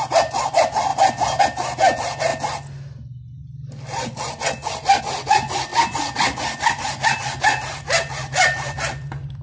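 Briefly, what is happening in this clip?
Hacksaw cutting into the plastic case of a motorcycle battery in quick back-and-forth strokes, in four spells with short pauses between.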